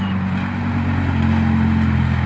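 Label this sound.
dump truck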